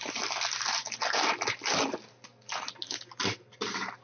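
Foil trading-card pack being torn open and crinkled: a dense crackle for about the first two seconds, then scattered short crinkles and clicks.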